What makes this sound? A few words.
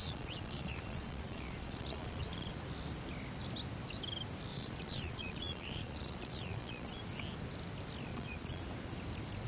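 cricket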